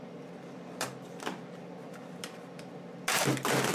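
Plastic top cover of an HP Stream 11 laptop being pried off its base: a few faint clicks, then near the end a loud snapping burst in two parts as the tight clips let go and the cover comes free. It was pulled off by force, and some of its retaining clips broke loose.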